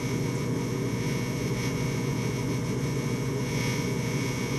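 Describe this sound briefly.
AC TIG welding arc from a Miller Econotig on aluminum.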